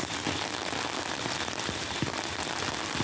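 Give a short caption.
Steady rain pouring down on a wet road, a dense, even hiss with many scattered sharp drop ticks close by.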